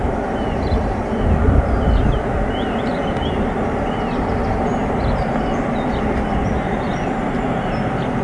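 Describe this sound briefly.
Small birds chirp over and over with short falling calls, above a steady rumble from a Class 321 electric multiple unit approaching along the main line.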